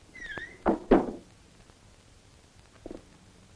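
A wooden plank door creaks briefly, then bangs twice against its frame with two loud knocks of wood about a quarter second apart; a faint knock follows near the end.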